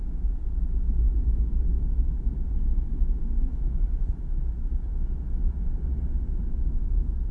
Middelkerke, Belgique - I can hear it monument
Every year on the coast, there's an artistic festival called Beaufort. During this time in Westende, an artist made two gigantic metallic megaphones. Anyway you can see it on google aerial view. This work of art is called "I can hear it". I recorded the sea inside. The low-pitched sounds are extraordinarily amplified.
16 November 2018, ~15:00